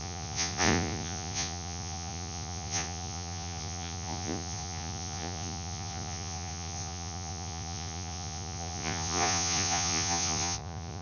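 Gas hob under a lidded pot of boiling rice: a steady hum and hiss with a few light clicks. Near the end the hiss swells briefly, then drops off suddenly as the gas is turned down to a low flame.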